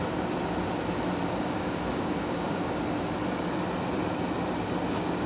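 JCB backhoe loader's diesel engine running steadily as its backhoe arm digs soil: a constant low drone with no clear knocks or changes.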